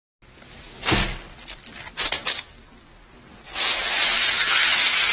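Kitchen knife slicing through a block of tempeh, faint. A knock about half a second in and a couple of quick clicks, then a steady scraping hiss for the last couple of seconds as the blade saws through.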